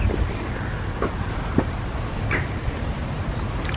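A few short, faint bird calls, spaced about a second apart, over a steady low rumble of wind and microphone handling.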